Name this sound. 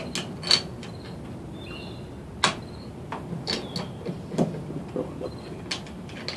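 rifle loading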